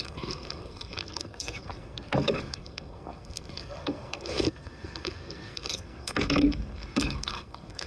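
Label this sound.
cutlery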